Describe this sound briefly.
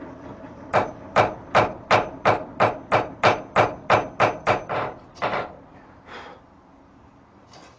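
Blacksmith's hand hammer striking a red-hot bar on an anvil.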